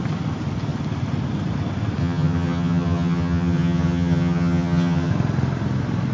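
A motor vehicle engine running steadily, growing louder about three and a half seconds in and then easing off.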